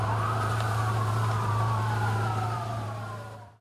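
Police siren wailing in one slow cycle: a quick rise, then a long falling glide, over a steady low hum. The sound fades and stops just before the end.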